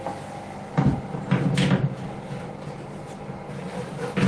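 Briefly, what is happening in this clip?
Metal baking tray knocking and scraping against the oven shelf as it is slid into the oven.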